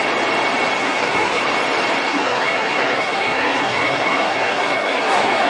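Vande Bharat Metro electric train running at a platform: a steady, loud noise with a thin high whine and a low hum, and a sharp click just after the start.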